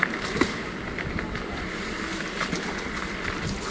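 Fat tires of an Emmo OXE e-bike rolling steadily over wet, slushy pavement, with wind rushing over the handlebar microphone and a few faint ticks scattered through.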